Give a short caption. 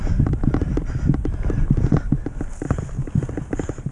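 Mountain bike rattling over a rough forest singletrack: a dense, irregular clatter of sharp knocks as the bike jolts over roots and bumps, over a steady low rumble of tyres and wind.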